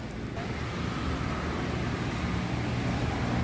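A motor vehicle engine running close by over street traffic noise: a steady low rumble that grows a little louder in the second half, with a short high tick near the end.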